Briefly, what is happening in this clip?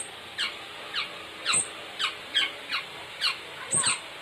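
Juvenile black-naped orioles calling.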